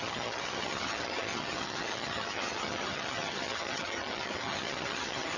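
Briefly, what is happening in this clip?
Sustained full-auto machine-gun fire, the shots running together into a steady, unbroken roar with no pauses between bursts.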